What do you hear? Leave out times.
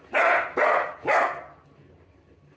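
Cocker spaniel puppy barking over and over in quick runs of short, sharp barks.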